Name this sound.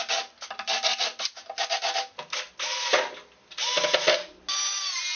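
power saw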